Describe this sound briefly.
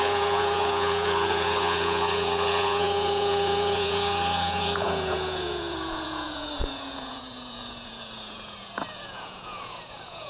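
Align T-Rex 500 electric RC helicopter hovering, its motor and main rotor making a steady, high whine.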